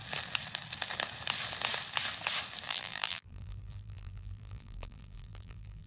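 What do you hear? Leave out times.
Crackling and sizzling over a charcoal grill, with dense pops and sharp crackles.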